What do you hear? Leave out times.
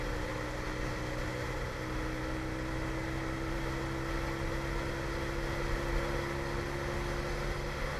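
Motorcycle engine running at road cruising speed under wind rumble on the microphone.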